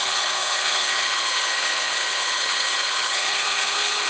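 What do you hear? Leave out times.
Hand sanding with a grit-covered rod along the metal frame of a pocket knife.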